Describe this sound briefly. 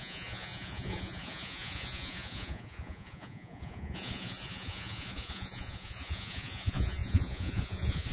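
Airless paint spray gun with a 310 fine-finish tip, fed by a Graco Ultra Max II 490 electric sprayer, hissing steadily as it sprays paint in long passes.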